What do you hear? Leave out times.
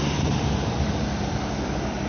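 Outdoor ambience: a steady low motor-like hum under wind noise on the microphone.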